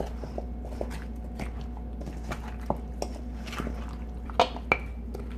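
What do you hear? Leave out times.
Metal spoon clinking and scraping against a stainless steel mixing bowl as red pepper seasoning paste is stirred into cubed radish for kkakdugi.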